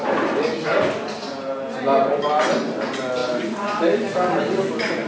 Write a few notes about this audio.
Vestdijk Eindhoven, wokrestaurant Easy Wok & G, people talk, eat and sizzling wok sounds